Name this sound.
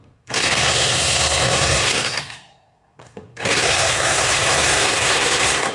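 impact wrench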